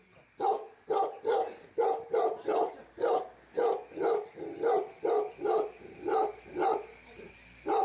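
Tibetan mastiff barking in a steady run, about three barks a second, starting about half a second in with a short break near the end.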